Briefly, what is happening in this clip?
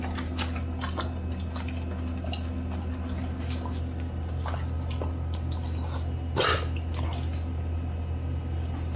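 English bulldog puppy licking and snuffling at a tile floor.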